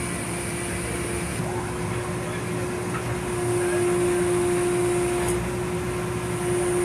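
Machinery running steadily: a low engine drone under one constant mid-pitched whine, with a few faint knocks.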